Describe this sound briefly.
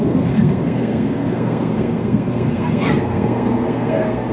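Indistinct voices and chatter over a steady low rumble of a busy indoor room, with a couple of brief sharp clicks.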